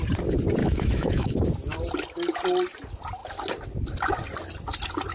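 Hands sloshing and splashing in a plastic bucket of muddy water, grabbing at fish, with irregular small splashes and trickles.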